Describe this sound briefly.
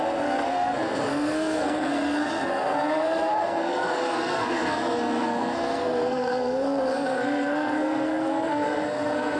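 A field of dwarf race cars with motorcycle engines racing on a dirt oval. Several engines run at once, each rising and falling in pitch as the cars lap.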